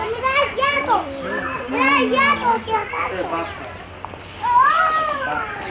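Children's voices chattering and calling out, with one louder drawn-out call, rising then falling, about four and a half seconds in.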